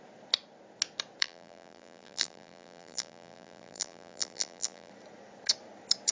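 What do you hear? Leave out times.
Irregular sharp clicks, some single and some in quick runs.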